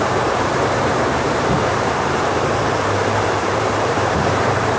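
Steady rushing of flowing river water, with a faint low steady hum beneath it.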